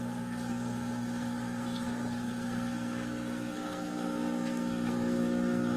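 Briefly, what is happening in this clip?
Aquarium pump giving a steady electric hum, with water bubbling from the tank's air stone.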